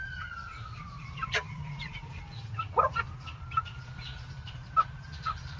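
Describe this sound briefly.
Backyard hens and half-grown chicks clucking and calling as they peck at feed.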